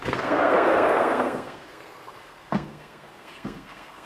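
A door being opened: a scraping rush lasting about a second and a half, then a sharp knock a second later and a softer one near the end.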